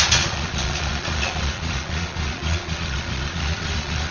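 Forklift engine idling with a steady, evenly pulsing low rumble; a short knock sounds just after the start.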